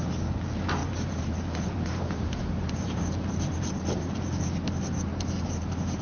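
Chalk scratching on a blackboard as words are written: a run of short, faint strokes over a steady low hum.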